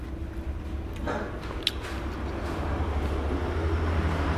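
Low rumble of a passing road vehicle that grows louder toward the end, with one sharp click about two seconds in.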